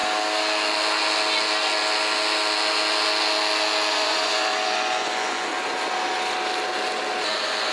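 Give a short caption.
Small outboard motor running at a steady pitch, driving the boat along under way, with wind and water rushing past.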